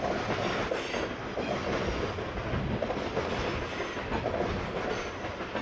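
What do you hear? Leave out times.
Cars of a BNSF unit coal train rolling past steadily, their wheels clicking over the rail joints with now and then a faint high wheel squeal.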